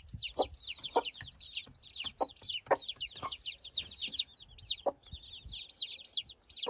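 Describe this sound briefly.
Day-old chicks peeping continuously in rapid high chirps, over many sharp clicks of beaks pecking grain from a stone feeding trough.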